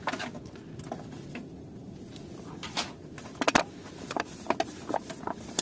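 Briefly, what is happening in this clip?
Disposable aluminium foil trays crinkling and scraping under the hands in irregular crackles and clicks.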